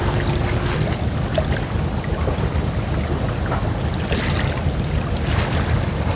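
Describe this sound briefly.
Low, steady seaside rumble of wind and water against the breakwater, with a few faint ticks.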